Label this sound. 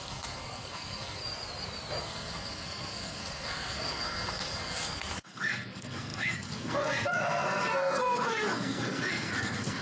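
rooster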